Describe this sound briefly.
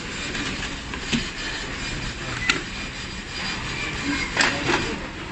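Epson L5290 inkjet printer's mechanism running with a steady low hum, with a few short clicks and knocks.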